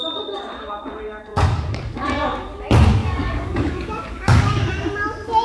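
Volleyball being struck during a rally in a reverberant sports hall: four sharp hits about a second and a half apart, with players' voices calling between them. A referee's whistle tone trails off in the first second or so.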